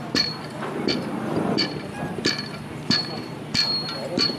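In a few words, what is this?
metal clink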